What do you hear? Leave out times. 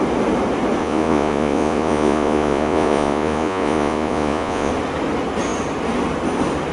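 81-718/719 metro train running, a steady rumble of wheels on the rails that swells slightly mid-way.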